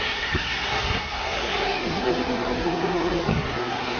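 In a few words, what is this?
engine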